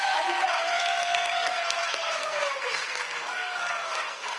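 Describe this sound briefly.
Theatre audience applauding and cheering.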